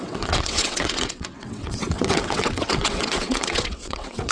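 A thin clear plastic bag crinkling and rustling in irregular bursts as gloved hands work it around a stainless-steel skillet.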